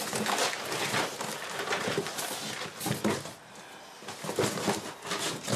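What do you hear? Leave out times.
Irregular rustling, scraping and knocking of objects and trash being handled and moved about in a small garage.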